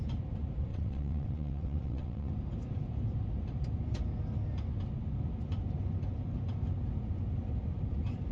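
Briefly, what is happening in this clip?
Steady low rumble of an Airbus A350's Rolls-Royce Trent XWB engines and airflow heard inside the cabin, with scattered light clicks and rattles.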